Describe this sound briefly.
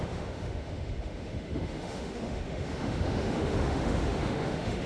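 Sea waves washing in.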